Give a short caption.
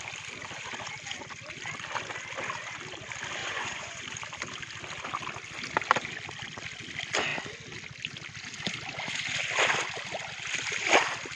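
Shallow muddy water running out through a small channel.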